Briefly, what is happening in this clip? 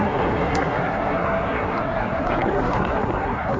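Wind buffeting the microphone in a steady rumble, with scattered faint ticks.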